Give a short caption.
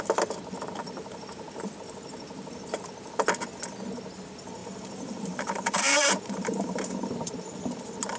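Wood pieces and hand tools knocking and clattering on a workbench as a small wooden birdhouse is assembled.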